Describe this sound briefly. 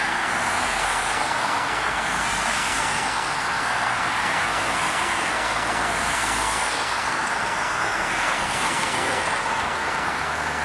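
Steady, continuous road traffic noise with no single vehicle standing out.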